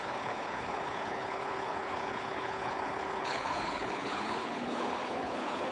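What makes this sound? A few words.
diesel generator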